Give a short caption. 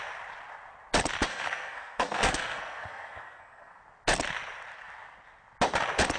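Rifle fire.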